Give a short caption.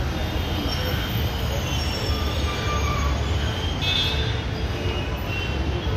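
Steady low rumble of outdoor background noise, with faint short high squeaks scattered through it.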